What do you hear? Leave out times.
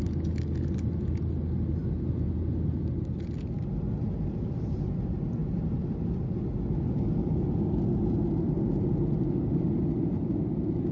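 Loud, steady cabin rumble of a Boeing 737-800 in flight, engine and airflow noise.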